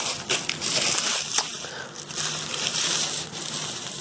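Plastic packaging crinkling and rustling as it is handled and pulled out of a cardboard box, with a few light clicks.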